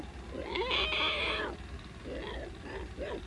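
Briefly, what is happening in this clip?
Pig-like squeals: several short rising-and-falling animal cries.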